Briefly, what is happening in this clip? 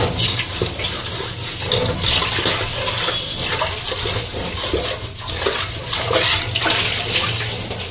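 Tap water running and splashing into an aluminium pot in a stainless steel sink as it is washed, the pot clanking and scraping against the sink.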